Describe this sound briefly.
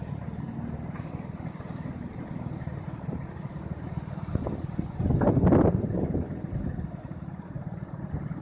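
Urban road traffic at an intersection: a steady low rumble of idling and passing cars and scooters.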